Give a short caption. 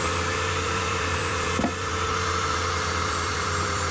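A small lathe and a handheld rotary tool running together, the tool's bit grinding on a spinning tungsten button.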